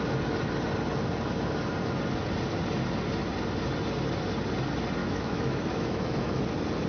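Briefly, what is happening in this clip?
An engine running steadily at one constant speed.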